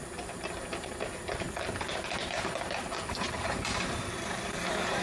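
Several mopeds being started at once: a clatter of clicks and rattles through the middle, then small two-stroke moped engines catching and running, growing louder near the end.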